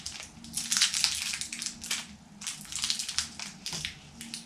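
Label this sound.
candy wrapper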